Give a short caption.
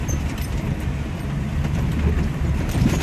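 Jeep Wrangler's engine running steadily as it drives over a rough dirt track, its pitch rising and falling several times with the revs. Light rattles and knocks from the bumpy ride come through over the engine.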